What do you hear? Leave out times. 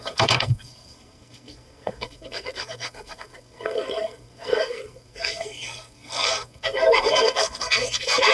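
Paper and cardstock sheets handled on a craft table: intermittent dry rustling and sliding of paper against paper and the cutting mat.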